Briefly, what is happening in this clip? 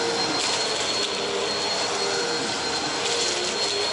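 Bagless upright vacuum cleaner running steadily over a thick shag rug, a continuous motor whine whose pitch wavers as it works, with occasional crunchy crackles of debris being picked up.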